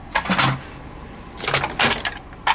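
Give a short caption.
Plastic toy ambulances being handled: many small clicks and knocks of hard plastic against fingers and against each other.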